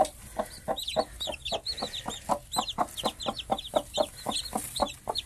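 Broody mother hen clucking rapidly and steadily, about five short clucks a second, agitated and guarding her newly hatched chicks, while the chicks peep in high, repeated chirps.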